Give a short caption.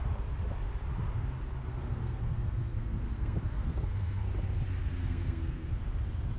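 Wind buffeting an action camera's microphone while cycling, a steady low rumble.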